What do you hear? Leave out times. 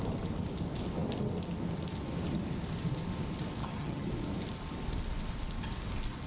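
Steady rain pattering on gravel and a wet concrete patio.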